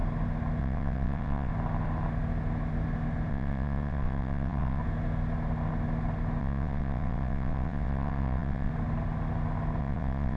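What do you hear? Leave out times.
Engine and propeller of a PS-28 Cruiser light sport aircraft, a Rotax 912 four-cylinder boxer, heard from inside the cockpit as a steady drone at constant power.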